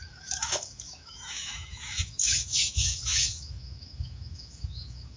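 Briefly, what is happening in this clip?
Hands rubbing together, palm on palm, in a few short, faint rustling strokes, over a steady high-pitched background tone.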